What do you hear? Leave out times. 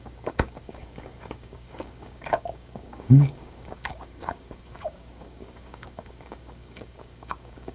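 Close-miked chewing of raw swordtip squid (hanchi) sashimi: faint, scattered wet clicks and smacks of a mouth working the rubbery flesh.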